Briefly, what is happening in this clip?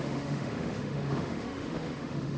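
Powerboat engines running at speed as boats pass, a drone that shifts in pitch. Under it is the hiss of spray and churned water from the hulls, with a few brief sharp knocks.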